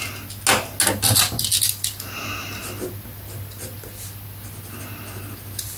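A quick run of sharp clicks and taps as a pen is picked up and handled, then faint scratching of the pen writing on paper.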